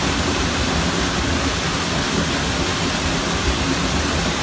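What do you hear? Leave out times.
Waterfall on a mountain stream, a steady rush of falling water.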